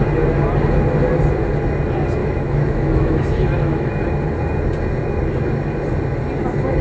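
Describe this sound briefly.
Electric rack-railway train of the Gornergratbahn, Abt rack system, running downhill, heard from inside the cab: a steady drone from motors and running gear, with a constant whine and scattered light clicks from the track.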